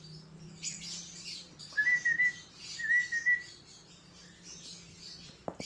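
Peach-faced lovebird making high, scratchy chattering squeaks, with two short clear whistled notes about two and three seconds in and a sharp tap near the end.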